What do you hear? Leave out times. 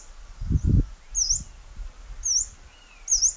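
Small clicks and scrapes of knife and food handling on a wooden board, with three sharp knocks.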